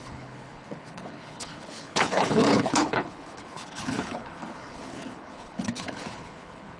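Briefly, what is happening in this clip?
Wooden sewing-machine carrying case being handled.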